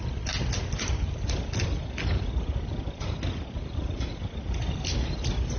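Boiled crawfish shells cracking and crackling as they are peeled apart by hand: a run of sharp, irregular clicks in small clusters, the loudest about five seconds in.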